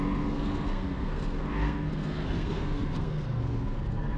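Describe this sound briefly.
Subaru Impreza GT's turbocharged flat-four engine, heard from inside the cabin, revving up and down in low gears through tight slalom turns.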